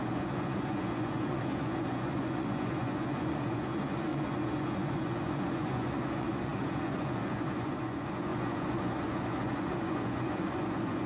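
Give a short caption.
Steady cabin noise of a Boeing 747-400 in flight, heard from a window seat over the wing: the drone of its General Electric turbofan engines mixed with rushing airflow and a constant low hum.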